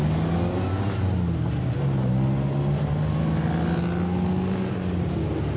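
Tuk-tuk engine running under way, heard from the passenger seat, its note rising and falling several times as the driver works the throttle, over road and wind noise.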